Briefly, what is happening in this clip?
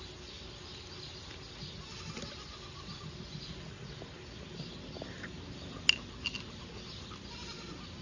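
Goats bleating faintly in the background over steady outdoor ambience, with a few sharp clicks.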